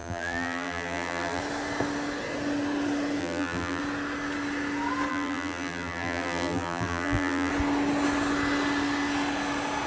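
Vacuum cleaner motor spinning up just after the start, then running steadily at an even pitch with a constant airflow hiss.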